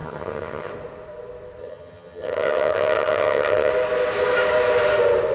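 Train whistle sounding a steady chord of several notes: a softer blast, then a longer, louder one from about two and a half seconds in that fades out at the end.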